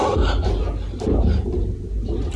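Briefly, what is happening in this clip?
A man's heavy, gasping breaths during push-ups, about five short breaths in and out.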